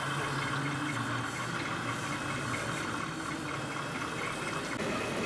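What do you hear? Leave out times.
Indistinct crowd chatter in a busy exhibition hall, mixed with the running noise of model trains on their track. The sound shifts abruptly a few times.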